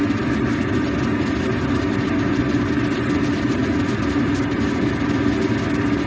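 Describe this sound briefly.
A steady mechanical hum with a low drone, constant throughout, from a kitchen appliance running behind the cooking.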